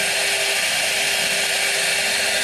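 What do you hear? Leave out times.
CNC router spindles running and carving wood with small bits: a steady spindle whine over the hiss of the cutting.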